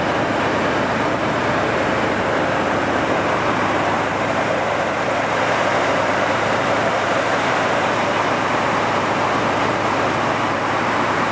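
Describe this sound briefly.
T-72 tank's V12 diesel engine running steadily, heard close up over the engine deck grilles.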